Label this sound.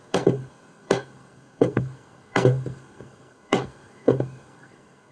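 computer click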